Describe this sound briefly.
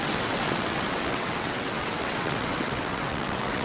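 Ocean surf washing onto a beach.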